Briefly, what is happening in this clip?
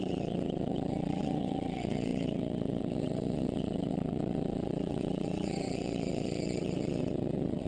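Go-kart engine running hard, heard close from on board the kart. Its pitch falls off and climbs again several times as it slows and speeds up around the track.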